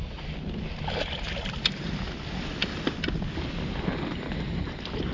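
Wind buffeting the microphone in an open boat: a steady low rumble, with a few light clicks and knocks through the middle.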